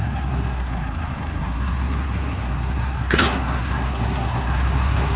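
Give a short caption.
New Holland TS90 tractor's diesel engine running steadily under load while pulling a disc plough through hard, dry soil.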